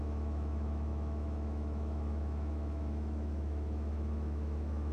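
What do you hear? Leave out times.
Single-engine light aircraft's piston engine and propeller droning steadily in the cockpit in flight.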